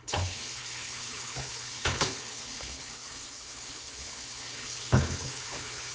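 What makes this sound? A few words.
faucet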